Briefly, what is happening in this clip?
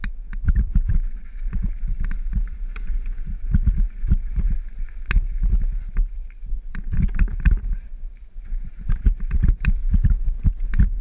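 Mountain bike rattling and clattering down a rough dirt downhill trail: a dense, irregular stream of knocks and rattles as it runs over bumps, with a steady low rumble of wind on the camera's microphone.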